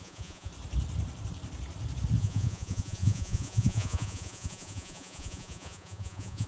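Insects chirping in a fast, even pulsing rhythm, with the hiss of water spraying from a garden hose strongest about halfway through. Low rumbling runs under the middle part.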